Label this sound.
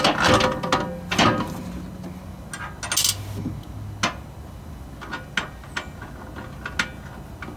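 metal rack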